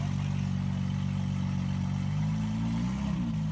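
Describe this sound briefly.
Lamborghini Aventador SVJ's V12 engine idling.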